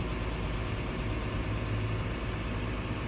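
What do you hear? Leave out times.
A motor drive running steadily at very low speed with an even, engine-like hum.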